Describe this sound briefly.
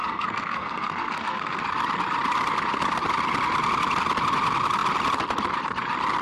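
RC car running along pavement, its motor, drivetrain and tyres heard close-up from a camera mounted on the car itself: a loud, steady whir.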